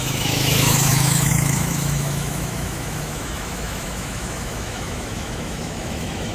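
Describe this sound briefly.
A motorcycle passing close by on the road.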